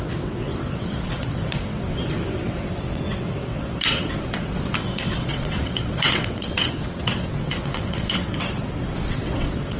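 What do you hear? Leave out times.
Scattered sharp clicks and clacks of a wooden clothespin against a metal perch rim as a budgerigar handles it.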